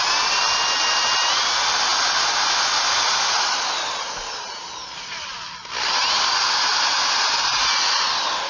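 Electric drill boring a pilot hole down through asphalt composite shingles and roof sheathing. The motor whine rises about one and a half seconds in, eases off, stops briefly about five and a half seconds in, then runs again and fades. The bit pops through without biting into solid wood, the sign that the hole has missed the roof truss.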